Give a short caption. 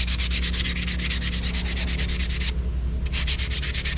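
Sanding on a wooden knife handle.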